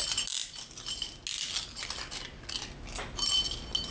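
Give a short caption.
Handcuffs and their attached metal dog tags clinking and jingling as they are handled, in several short clusters of sharp clicks with a faint high metallic ring between them.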